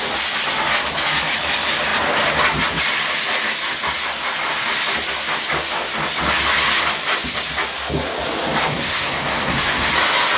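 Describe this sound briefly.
Dog grooming blow dryer blasting air in a loud, steady hiss that swells and dips a little as it moves over the coat.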